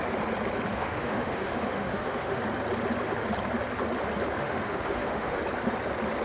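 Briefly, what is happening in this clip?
Shallow stream of clear water rushing and gurgling over rocks and small cascades, a steady splashing flow that does not change.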